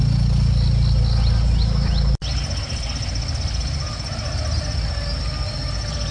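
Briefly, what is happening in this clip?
Insects, crickets among them, trilling with a steady high-pitched drone and repeated short chirps.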